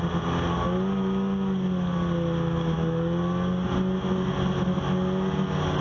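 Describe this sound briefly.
Snowmobile engine running steadily at speed, heard from the rider's seat; its pitch dips and climbs back several times through the ride.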